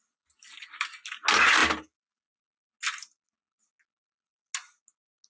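Handling noise from a CRT monitor's casing and sheet-metal shield being moved on the bench: light rustling, then one loud clunk with a scrape about one and a half seconds in, followed by two short clicks.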